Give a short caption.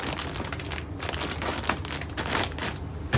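Plastic bag of shredded red cabbage crinkling and crackling as it is handled in plastic-gloved hands.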